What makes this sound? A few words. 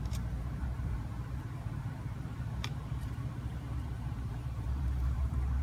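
paving machinery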